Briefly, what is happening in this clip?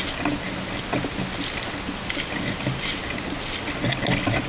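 Footsteps crunching through dry fallen leaves at a steady walking pace, with a few sharper snaps now and then.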